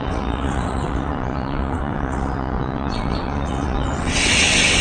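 Steady low outdoor background with faint bird chirps. About four seconds in, an airy rush of breath begins: a slow exhale through the lips in a counted breathing exercise.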